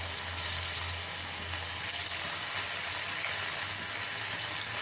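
Marinated chicken pieces deep-frying in hot oil in an iron kadai: a steady sizzle and bubbling, with one sharp click about three and a half seconds in.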